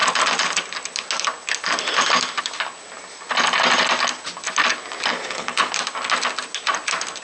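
Half-diamond lock pick and tension wrench working the pin tumblers of a Kwikset doorknob lock: quick, irregular metallic clicks and scrapes as the pins are raked, with a short lull a little before the middle. The lock has not yet given.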